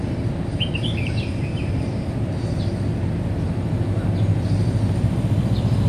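Street ambience: a steady low traffic rumble, with a bird chirping a few times about a second in. The traffic grows louder toward the end as a vehicle approaches.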